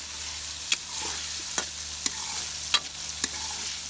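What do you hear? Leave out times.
Chopped onions frying in oil in a metal karahi, a steady sizzle.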